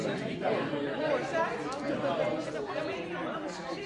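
Many people talking at once: overlapping conversations of a seated group split into small discussions, a steady hubbub of voices with no single speaker standing out.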